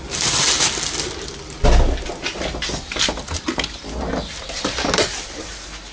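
Steel-faced entrance door being handled: a heavy thud about two seconds in, then scattered clicks and knocks from the handle and latch.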